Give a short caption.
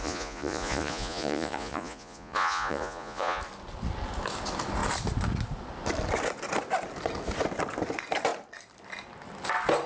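Unboxing a new angle grinder: cardboard box and plastic packaging rustling, with irregular knocks and clatter as parts are pulled out and set down on a steel work stand.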